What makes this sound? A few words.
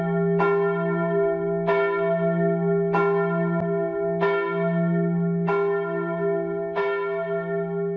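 church bell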